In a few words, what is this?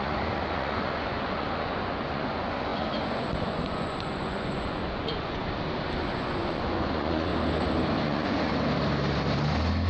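excavator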